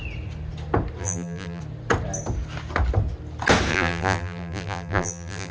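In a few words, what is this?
horse hooves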